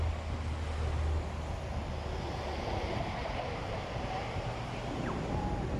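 Wet city street ambience: a steady wash of traffic and tyre noise, with a deep vehicle engine hum that fades after about a second and a half.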